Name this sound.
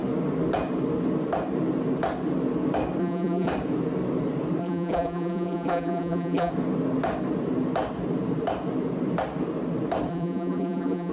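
hammer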